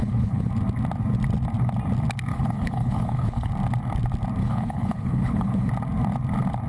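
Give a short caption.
Loud, steady wind and road rumble on a GoPro's microphone while riding at racing speed in a bunch of road bicycles.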